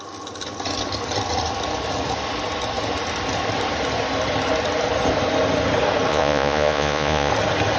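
Electric submersible water pump running with a steady mechanical hum, pumping floodwater out of a pit through its hose; the hum grows louder about half a second in.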